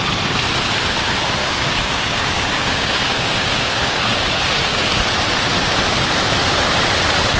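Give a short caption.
Small creek waterfall pouring over a low wooden weir: a steady rushing of falling water that grows gradually louder.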